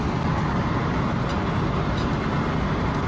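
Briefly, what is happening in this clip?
Steady low roar of airflow and engine noise inside the cabin of a Boeing 777-300ER airliner in flight, with a few faint clicks.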